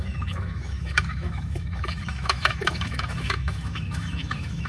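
Small wooden toy cart rolling over a paved path, its wheels rattling and clicking in irregular light taps several times a second over a low steady hum. The clicks are loudest about two and a half seconds in.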